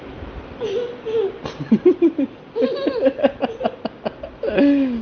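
Young children giggling and laughing, starting about a second in, in short bursts of rapid laugh pulses.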